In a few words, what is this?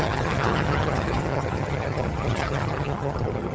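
sea water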